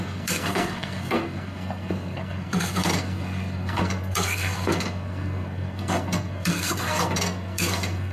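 A ladle stirring a kadhai full of Malabar spinach greens, with irregular scrapes and clinks against the pan's metal side, over a steady low hum.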